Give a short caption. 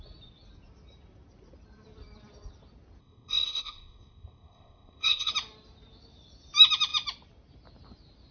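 Forest songbirds.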